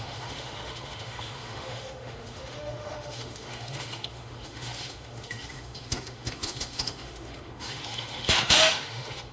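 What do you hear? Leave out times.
Kitchen tap running into a sink as something is rinsed, with light clinks and scrapes from a wire whisk in a pot.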